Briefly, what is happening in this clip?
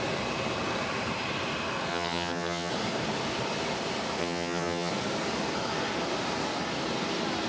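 Boeing 757-200 airliner taxiing, its twin jet engines running at a steady low power, heard as an even rushing noise with faint thin whining tones on top.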